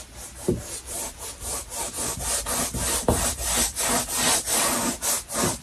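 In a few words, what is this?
paintbrush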